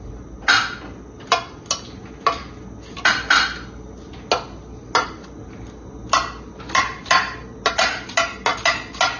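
A metal fork tapping and scraping against a metal loaf pan while spreading ketchup in the bottom: a string of sharp, irregular clinks that come faster in the second half.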